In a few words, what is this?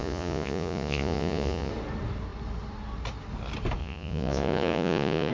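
engine idling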